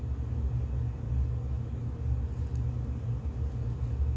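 A steady low rumble with no clear pitch, wavering slightly in level.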